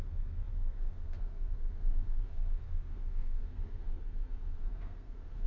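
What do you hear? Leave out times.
Car driving slowly, its engine and tyres making a steady low rumble with a faint hum.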